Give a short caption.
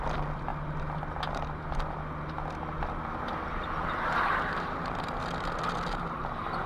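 Steady engine hum and road noise heard from inside a moving vehicle through its dashcam, with small clicks and rattles along the way.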